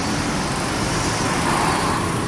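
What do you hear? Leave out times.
Busy street traffic with a city transit bus pulling away through it.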